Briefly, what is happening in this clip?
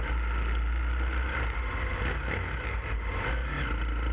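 A few sharp knocks and clatters.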